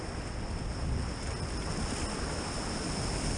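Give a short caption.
Whitewater rapids rushing loud and steady all around a kayak running through them, heard close up.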